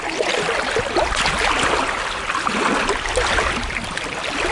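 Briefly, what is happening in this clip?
Water lapping and gurgling irregularly, with a few short sharp ticks.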